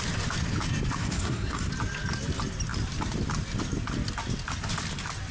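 The hooves of a horse pulling a tanga clip-clop on an asphalt road in a steady rhythm, about three strikes a second, over a low rumble.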